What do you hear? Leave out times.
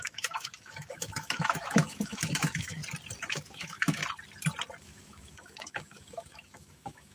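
Water splashing and dripping in irregular bursts as a fish trap is handled and emptied.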